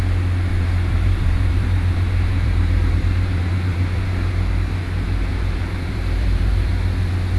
福文村, Chihshang Township - Next to the station
Next to the station, small Town